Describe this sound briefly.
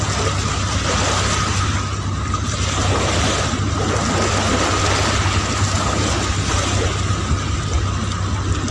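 Small waves washing up on a sand beach.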